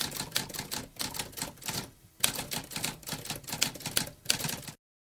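Typewriter keys clacking in rapid typing, with a short pause near the middle; the typing stops about four and a half seconds in.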